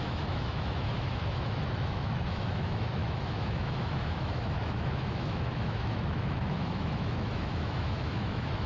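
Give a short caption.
Steady wind rush over the microphone of a Kawasaki Ninja 400 riding at speed, with the parallel-twin engine running underneath at an even pitch.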